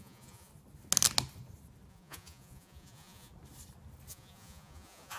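A plastic oil bottle being opened by hand: a short burst of crackling plastic about a second in as the red cap and its tear-off seal strip are worked loose, then a single click and a few faint taps.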